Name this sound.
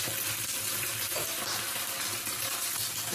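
frying pan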